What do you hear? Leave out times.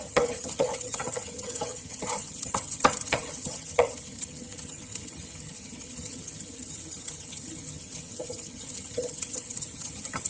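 Food frying in a pan and being stirred.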